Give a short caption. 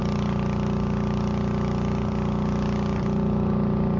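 Boat engine running steadily at cruising speed.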